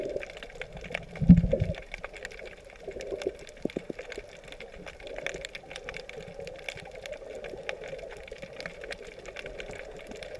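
Underwater sound picked up by a camera moving through the sea: a steady wash of water with many scattered faint clicks, and one low thump about one and a half seconds in.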